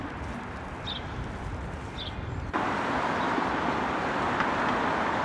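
Outdoor city street ambience: a quiet background hum with a bird chirping twice. About two and a half seconds in it cuts abruptly to a louder, steady wash of street noise.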